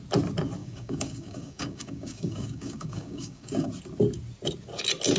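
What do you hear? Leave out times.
Flat-blade screwdriver turning a waxed oval-head screw out of an epoxy-filled hole in wood: irregular clicks and snaps of the blade in the slot over a creaking, scraping sound as the threads back out, the wax letting the screw release from the epoxy.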